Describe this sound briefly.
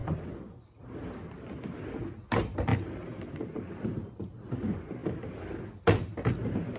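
Skateboard on a wooden mini ramp half-pipe.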